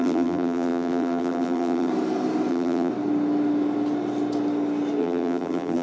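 Full-metal Heng Long Tiger I RC tank running: a steady hum of its electric drive and gearboxes mixed with the simulated tank-engine sound from its onboard sound unit. The pitch steps up a little about three seconds in and shifts again near the end.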